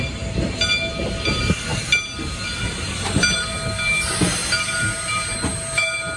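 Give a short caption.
SOO Line 1003, a 2-8-2 steam locomotive running light past at close range: exhaust chuffs and clanking running gear, with steady ringing tones over the din.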